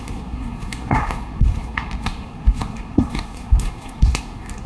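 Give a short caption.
Wooden pestle mashing and grinding basil pesto with olive oil in a marble mortar: wet squelching and scraping with irregular knocks of wood against the stone.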